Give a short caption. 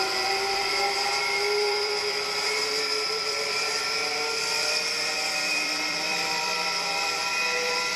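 KMEC tubular centrifuge running with a high-pitched machine whine made of several tones that rise slowly in pitch as the bowl speeds up.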